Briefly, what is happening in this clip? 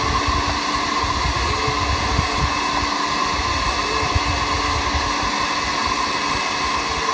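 Robot window cleaner's suction fan running with a steady, fan-like whine while the robot clings to and moves over the window glass.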